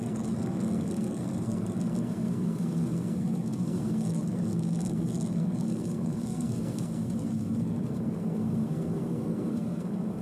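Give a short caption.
Honda Civic 1.8 i-VTEC's four-cylinder engine and tyres running steadily on a descent, heard inside the car's cabin as a steady low hum with road hiss over it.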